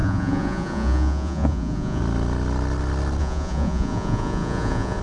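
Harley-Davidson Dyna's V-twin, through what is likely a Bassani Road Rage 3 exhaust, pulling hard and rising in pitch, with two upshifts about one and a half and three and a half seconds in.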